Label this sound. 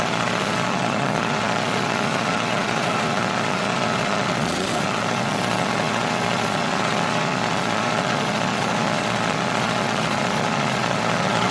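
generator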